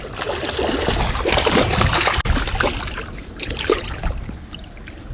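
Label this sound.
fish splashing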